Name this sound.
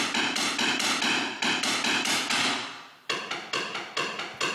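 drumsticks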